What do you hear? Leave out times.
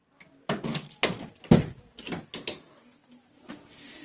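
Key turning in a car door lock and the door opening and shutting with clicks and knocks.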